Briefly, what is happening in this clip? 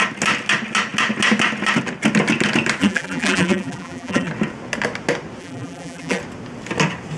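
Clear plastic dust bin of a Dyson DC65 upright vacuum being emptied by hand.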